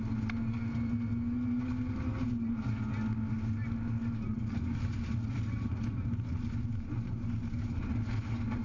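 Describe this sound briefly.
Rally car engine heard from inside the cabin, running hard at a fairly steady pitch with small rises and dips. Tyre and gravel noise runs under it.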